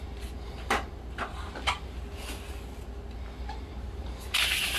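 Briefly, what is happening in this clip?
Soft-bristle brush with a cotton towel over its head being pushed and dragged across a luxury vinyl plank floor: a few light knocks.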